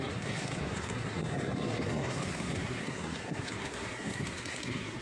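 Bicycle riding along a concrete path: steady tyre and wind noise with wind buffeting the microphone, and a few short knocks from the bike jolting over the surface.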